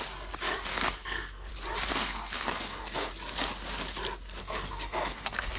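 Kangal shepherd dog close by, making non-barking sounds, with irregular rustling and scuffing throughout.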